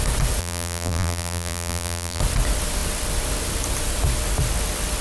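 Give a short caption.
Irregular clicks of a computer keyboard and mouse, a few quick clicks at a time with pauses between.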